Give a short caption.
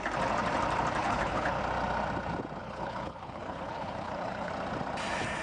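Small narrow-gauge diesel locomotives running along the track with a steady engine drone.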